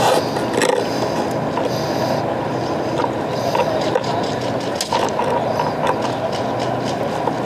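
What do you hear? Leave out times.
Scraping, rubbing and knocking handling noise on a rifle-mounted scope camera, in irregular bursts with scattered sharp clicks.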